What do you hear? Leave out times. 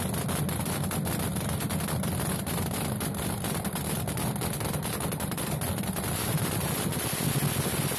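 Front-engine dragster's exposed V8 running through open zoomie headers, a loud, steady, rough idle.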